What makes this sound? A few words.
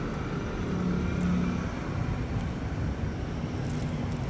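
plastic packaging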